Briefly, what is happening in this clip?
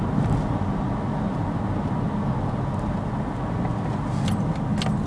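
Honda CR-V driving, heard from inside the cabin: a steady low rumble of engine and road noise.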